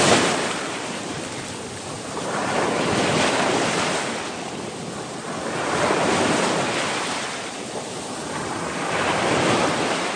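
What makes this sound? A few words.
ocean waves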